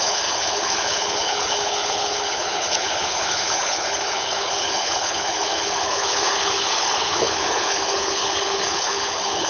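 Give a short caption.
Claas self-propelled forage harvester chopping maize, with a tractor towing a silage trailer alongside.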